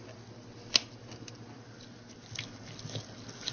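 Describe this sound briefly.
Scattered small clicks and ticks of a tiny #0000 Phillips screwdriver and tweezers working the miniature screws out of a Canon 6D camera's main circuit board, over a faint steady low hum.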